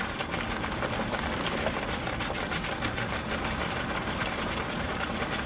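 A vehicle rolling slowly along a dirt road makes a steady low rumble of engine and tyres, with faint irregular ticks that fit the footfalls of a pack of runners.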